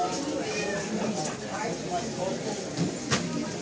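Indistinct chatter of several voices in the background, with two sharp clicks about three seconds in.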